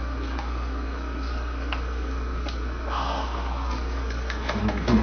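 A puppy eating food from a child's hand: a few faint clicks and smacks over the steady hum and hiss of a home camcorder soundtrack, with a short rustle about two and a half seconds in.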